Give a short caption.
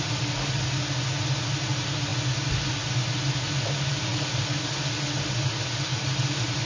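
Chicken, potato and carrot cubes sizzling steadily in a wok on an induction hob, over a low steady hum.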